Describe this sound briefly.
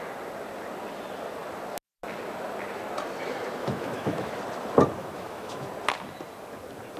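Badminton rally.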